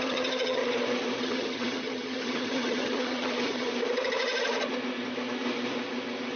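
Metal lathe running with a steady hum and high whine while the tool turns an aluminum pulley, with two spells of rapid metallic chattering from the cut, briefly near the start and louder about three and a half seconds in.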